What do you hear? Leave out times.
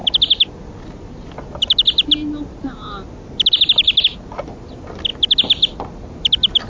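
European greenfinch singing.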